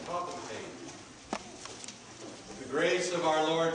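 A man's voice chanting on long, held pitches, in the manner of a priest intoning the liturgy. It starts about three seconds in, after a quieter stretch broken by a single sharp click.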